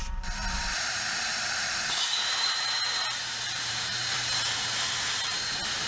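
CNC laser cutter cutting metal plate: a steady hiss, with a faint high whine joining about two seconds in. A low rumble cuts off about half a second in.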